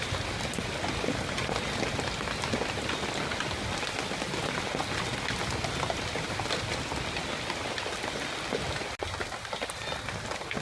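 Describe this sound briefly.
Water drops falling on leaves and water, making a steady patter with scattered sharper ticks.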